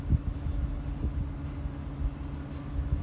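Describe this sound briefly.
A steady low engine hum.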